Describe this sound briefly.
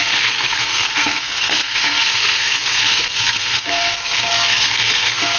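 Browned sliced onions, tomatoes and garlic sizzling in hot oil in an aluminium pot while being stirred with a spoon, which scrapes against the pot now and then.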